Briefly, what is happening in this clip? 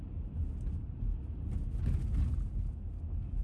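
Car cabin noise while driving: a steady low rumble of engine and tyres on the road.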